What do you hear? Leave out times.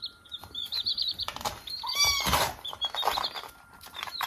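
Baby chicks peeping continuously, a stream of many short, high, overlapping peeps.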